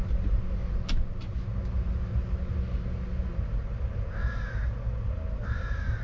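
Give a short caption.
Citroen Ami electric quadricycle on the move, heard inside its cabin: a faint electric motor whine rising in pitch as it gathers speed, over heavy tyre and road rumble.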